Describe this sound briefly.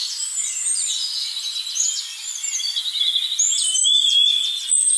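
Several songbirds singing.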